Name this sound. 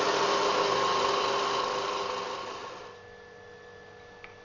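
hammer and anvil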